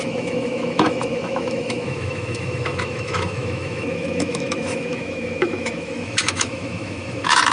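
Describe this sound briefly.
Hand assembly on a motorcycle's electrics: irregular light clicks and taps of plastic and metal parts being handled and snapped together, over a steady workshop hum.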